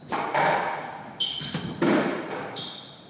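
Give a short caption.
Squash rally.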